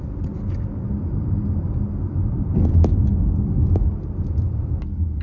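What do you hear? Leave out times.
Steady low rumble of a car driving, heard from inside the cabin: engine and road noise, with a few faint clicks.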